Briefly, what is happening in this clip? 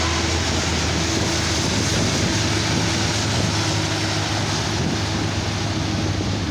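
Heavy cargo trucks' diesel engines running with a steady low drone and road noise.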